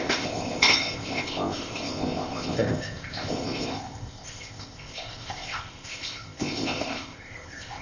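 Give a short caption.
Chopped pork frying in a saucepan on a gas burner, sizzling steadily, with wooden chopsticks stirring and tapping against the pan and a steady low hum underneath.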